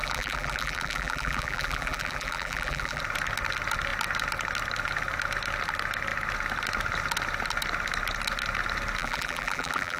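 Outrigger boat's engine running steadily in heavy rain, with raindrops ticking irregularly on the phone's microphone.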